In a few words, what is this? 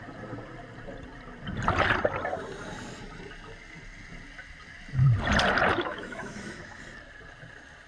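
scuba bubbles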